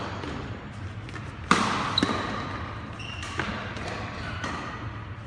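Badminton rackets striking a shuttlecock in a rally: four or five sharp smacks, each ringing on in the echo of a large hall, the loudest about one and a half seconds in. Short high squeaks of court shoes come between the shots.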